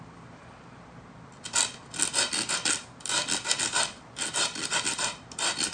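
Abrasive of a BillKing CACO tip tool rasping against a leather pool-cue tip as the shaft is twisted in it, in four runs of quick scraping strokes starting about one and a half seconds in. The sound cuts off suddenly near the end.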